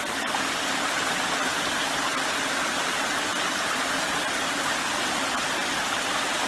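A small stream of water running steadily down a rocky cascade, an even, unbroken rush.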